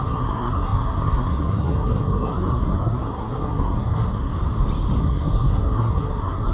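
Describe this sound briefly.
Surf breaking and washing up a sandy beach, with wind buffeting the microphone as a steady rumble.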